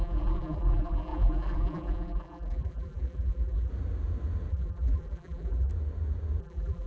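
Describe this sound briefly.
Diesel freight train running by.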